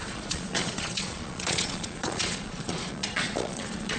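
Footsteps climbing stone steps: hard shoe soles clicking and scuffing at an uneven walking pace, over a steady low hum.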